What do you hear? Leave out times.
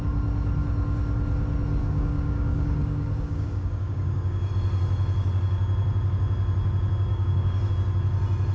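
EMD SD40-3 diesel-electric locomotive, its 16-cylinder EMD 645 two-stroke diesel running as the train moves along, a steady low rumble.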